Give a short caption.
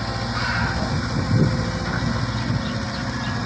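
Volvo long-reach excavator on amphibious pontoon tracks working. Its diesel engine runs steadily under a hydraulic whine that rises and falls as the boom and bucket move. Three sharp knocks come through the run.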